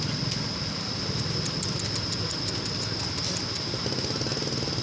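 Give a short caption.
A steady engine drone, typical of a fire engine's pump running to feed a fire hose.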